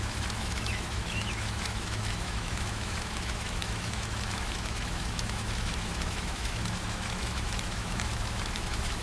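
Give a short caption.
Steady rain falling, an even patter of drops over a low rumble.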